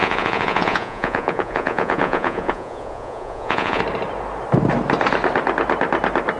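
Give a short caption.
Gunfire.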